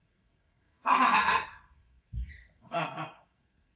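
A macaw makes two breathy, sigh-like vocal sounds, about a second in and again near three seconds. There is a short low thump between them.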